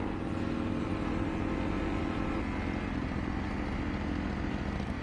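Motorcycle engine running steadily at riding speed, a continuous drone whose note eases slightly about halfway through.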